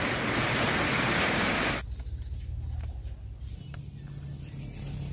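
Heavy rain pouring down on forest, cutting off abruptly about one and a half seconds in. After that comes a much quieter low rumble with a faint, thin high tone and a few light clicks.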